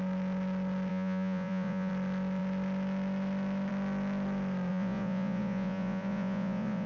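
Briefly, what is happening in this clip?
Motorcycle engine running at a steady cruise, heard from a camera mounted on the bike.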